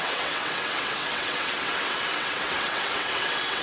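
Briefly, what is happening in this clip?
Packaging-line machinery running: conveyors and packing machines giving a steady mechanical din with a faint steady high whine.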